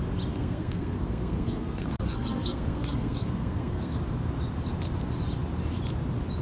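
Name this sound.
bird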